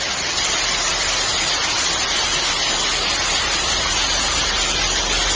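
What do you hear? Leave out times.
Steady rushing hiss of heavy rain and floodwater pouring along a street.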